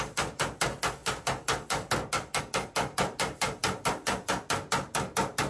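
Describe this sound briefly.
Body hammer beating out a dent in a car door's sheet metal.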